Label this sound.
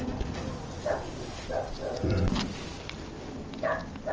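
animal call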